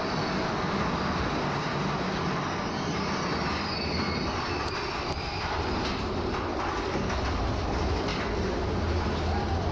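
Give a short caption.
Thunder Mountain mine-train roller coaster running along its track, heard from on board: a loud, steady rumble and clatter of the train's wheels.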